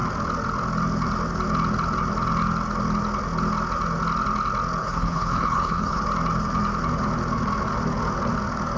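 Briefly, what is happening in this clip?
Milling machine running with its four-flute cutter slotting a mild steel block under hand table feed: a steady mechanical drone with a steady high tone over it, unbroken throughout.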